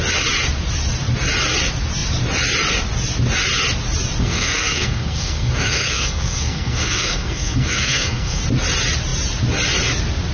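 Sharpie permanent marker scratching on paper in a faint, steady run of quick strokes, about one or two a second, as long lines of windblown hair are drawn.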